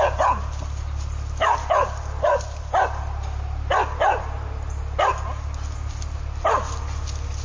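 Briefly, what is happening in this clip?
A squirrel dog barking at a tree.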